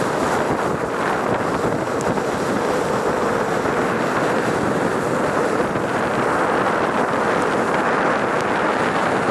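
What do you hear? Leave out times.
Steady rushing wind on the microphone at downhill speed, mixed with the wet hiss of longboard wheels rolling over rain-soaked asphalt.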